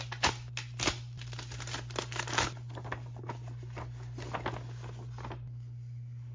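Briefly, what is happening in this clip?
A folded paper letter being unfolded and smoothed by hand.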